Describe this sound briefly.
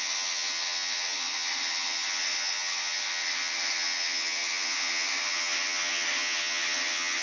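Wood router mounted as the spindle of a home-built CNC router, running steadily with a constant high whine as a small ball-nose bit carves wood on a finishing pass.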